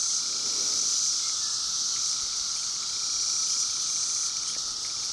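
Steady background chorus of periodical (17-year) cicadas, an unbroken drone.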